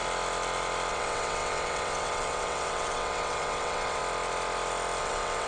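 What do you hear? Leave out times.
Small airbrush compressor running steadily, with the airbrush spraying paint.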